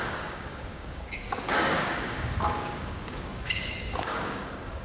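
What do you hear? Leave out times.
Squash rally.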